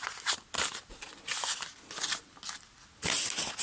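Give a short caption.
A5 copy paper rustling and crinkling as it is folded and pressed into creases by hand, in uneven bursts with short sharp clicks and a few brief pauses.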